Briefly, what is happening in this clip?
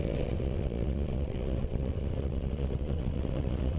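BMW M5 E60's V10 launching hard.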